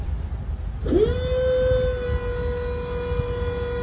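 Truck liftgate's electric hydraulic pump motor starting about a second in, its whine rising quickly and then holding a steady pitch as the platform is raised. A low rumble lies under it throughout.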